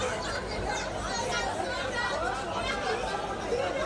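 Chatter of several people talking over each other.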